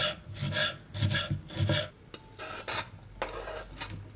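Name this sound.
knife chopping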